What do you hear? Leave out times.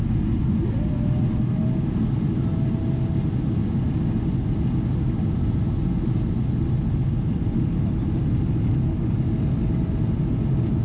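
Boeing 777-300ER cabin noise at a window seat: a steady low rumble of its GE90 engines and the airflow over the fuselage.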